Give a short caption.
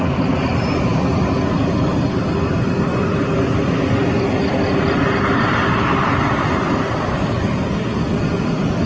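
Boeing 737 airliner's twin jet engines on approach to landing: a steady rushing whine that grows louder as the aircraft nears.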